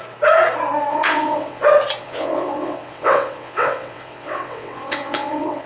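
Metal moka pot parts clicking and clinking as they are handled, amid repeated short pitched whines.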